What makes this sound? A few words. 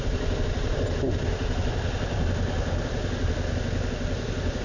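motorcycle engine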